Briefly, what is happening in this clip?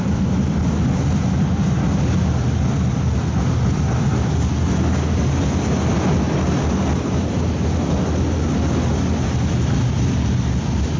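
Tatra T3 tram (MTTCh modernisation) running between stops: a steady, loud low rumble of wheels on rails and running gear, heard from inside the car.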